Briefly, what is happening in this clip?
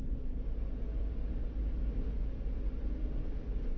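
Iveco CityClass city bus's Cursor natural-gas (CNG) engine and tyres, heard from the driver's cab while driving: a steady low rumble.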